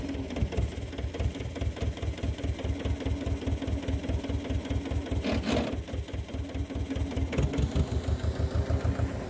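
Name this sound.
tractor engine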